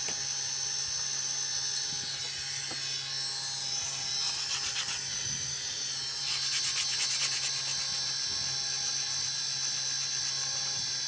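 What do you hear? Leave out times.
Homemade CNC router running while it cuts a board: a steady, high-pitched machine whine from its spindle and motors over a low hum.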